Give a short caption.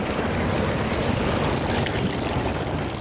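Spinning reel giving off a fast, steady ratcheting click while a hooked fish is played, over a steady rush of river and wind noise.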